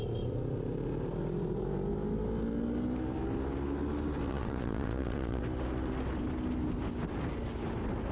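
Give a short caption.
Motorcycle engine accelerating through the gears, its pitch climbing and dropping back again and again with the shifts.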